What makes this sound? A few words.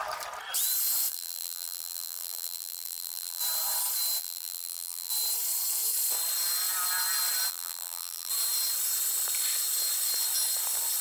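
lathe motor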